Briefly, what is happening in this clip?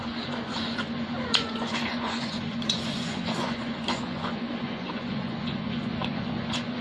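Close-up eating sounds: wet chewing, lip smacks and sucking clicks as chicken and rice are eaten by hand.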